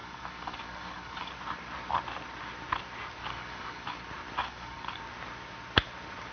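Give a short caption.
Shears snipping through fabric seam layers: faint, irregular short snips over a steady low hum.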